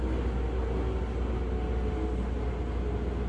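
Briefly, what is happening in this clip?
Osaka Metro 22 series subway car running, heard from inside the car: a steady, loud rumble of wheels on rail, with faint whining tones above it.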